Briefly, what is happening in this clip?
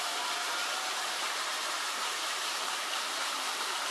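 Steady rushing noise with faint distant voices in it.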